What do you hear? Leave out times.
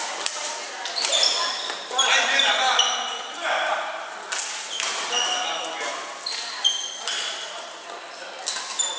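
Badminton rally on a wooden hall floor: repeated sharp racket strikes on the shuttlecock and many short, high shoe squeaks, echoing in the large hall.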